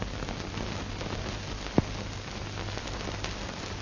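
Steady hiss and faint crackle of an old mono film soundtrack, with a low hum under it and one sharp pop about halfway through.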